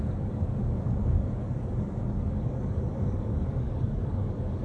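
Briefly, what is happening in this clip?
A car driving, heard from inside the cabin: a steady low rumble of road and engine noise.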